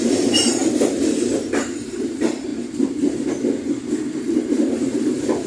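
Local passenger train running along the track: a steady rumble, heard from the rear of the train, with a few short sharp clicks from the wheels scattered through it.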